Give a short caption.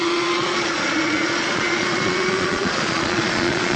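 Sur-Ron electric dirt bike accelerating hard under full throttle.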